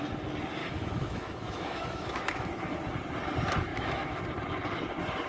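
Wind buffeting a phone's microphone over a steady hum of road traffic, with a few faint ticks.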